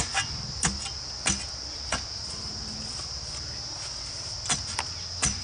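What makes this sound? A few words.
tamping bar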